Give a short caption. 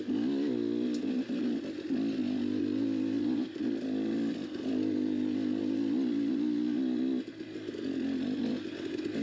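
KTM XC-W enduro dirt bike engine running under load.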